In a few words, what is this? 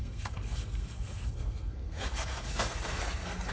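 eating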